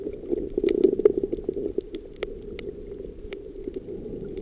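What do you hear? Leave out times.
Muffled underwater noise picked up by a camera under the sea surface while snorkelling, a steady low rumble with irregular sharp clicks and pops scattered through it.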